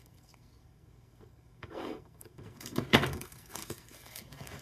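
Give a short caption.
Cellophane shrink wrap being torn off a cardboard trading-card box and crinkled, with the box opened and foil card packs handled: irregular tearing, crinkling and tapping sounds.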